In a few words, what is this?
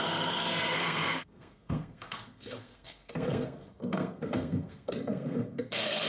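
belt grinder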